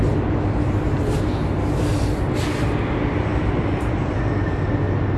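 Steady mechanical rumble with a low hum and no breaks, from running machinery.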